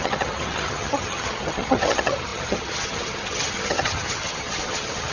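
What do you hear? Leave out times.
Domestic chickens clucking faintly.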